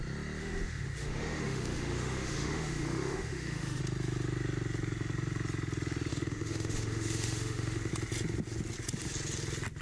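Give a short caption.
Dirt bike engine running.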